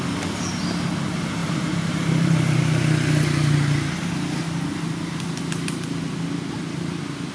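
Low, steady engine drone from a passing motor vehicle, growing louder for a couple of seconds around the middle and then easing back.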